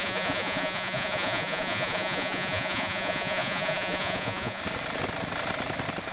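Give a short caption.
Band sawmill running, a loud steady mechanical drone with a constant hum throughout.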